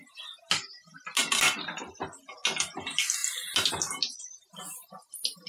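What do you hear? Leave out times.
A maida dough bowl deep-frying in hot oil in a kadhai, a sizzling hiss, broken by irregular sharp clicks and scrapes of a perforated metal skimmer against the pan as the bowl is turned and lifted.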